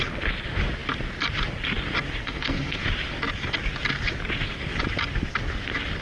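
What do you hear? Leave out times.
Cross-country skis and poles on snow.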